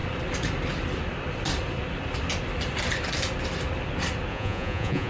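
Glossy Panini Prizm football cards being flipped through and slid against each other by hand, giving light scrapes and clicks, with two sharper snaps about one and a half seconds in and again near the end, over a faint steady hum.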